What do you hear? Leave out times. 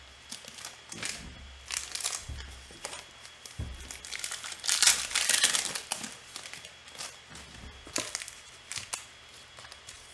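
Plastic trading-card pack wrappers being torn open and crinkled by hand, the rustling coming and going irregularly as pack after pack is opened.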